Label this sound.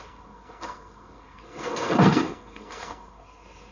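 object handling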